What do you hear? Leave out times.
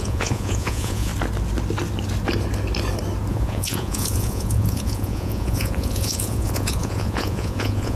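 A person biting and chewing a chicken wing in tomato sauce: wet mouth sounds with scattered crisp clicks and a few louder snaps as meat is pulled from the bone.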